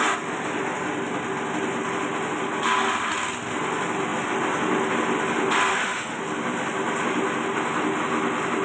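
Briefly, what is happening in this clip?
Small 5.5 hp engine running a JG350 grass chopper steadily at speed.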